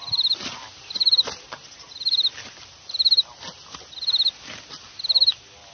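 An insect chirping about once a second, each chirp a short buzzy trill of rapid pulses, six times. Between the chirps come crisp swishes and snips of rice stalks being cut with sickles and rustled.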